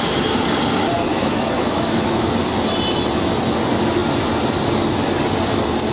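Steady street noise: a constant traffic-like rumble with a hiss over it.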